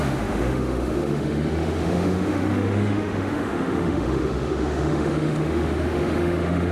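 Street traffic noise dominated by a motor vehicle engine running close by, a steady low-pitched hum.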